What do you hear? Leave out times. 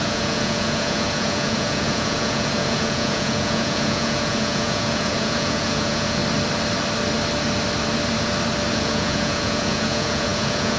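Matsuura H.Plus-630 horizontal machining centre running with its Komet KomTronic facing head turning a part: a steady mechanical hum with a constant whine, unchanging throughout.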